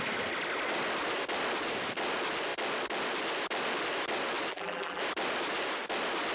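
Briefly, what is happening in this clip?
Heavy, nearly continuous machine-gun fire in long rapid bursts mixed with single rifle shots, broken only by a few brief pauses: a battle soundtrack from a 1960s television war drama.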